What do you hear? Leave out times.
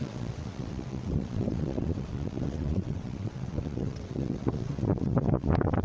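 Wind buffeting the microphone in a steady low rumble over the wash of ocean surf.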